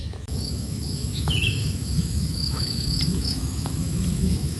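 Woodland ambience: a steady high-pitched insect drone that sets in about half a second in, with a few short bird chirps and a low rumble underneath.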